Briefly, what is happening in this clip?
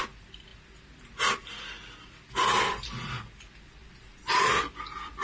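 A man's heavy breathing while flexing.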